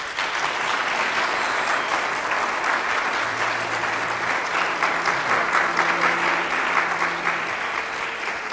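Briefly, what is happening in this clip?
Audience applauding.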